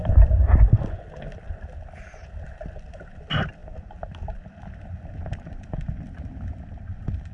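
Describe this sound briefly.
Underwater water noise heard through a camera's housing.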